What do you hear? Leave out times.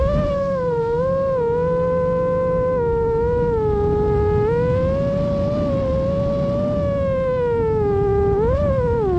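FPV racing drone's motors and propellers whining loudly, the pitch swooping up and down as the throttle changes through turns, over a low rumble.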